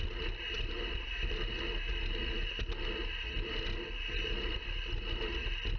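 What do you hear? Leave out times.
BMX bike rolling around the track, heard from a camera carried on the bike or rider: a steady, loud rush of wind on the microphone over a low rumble of tyres on the track surface.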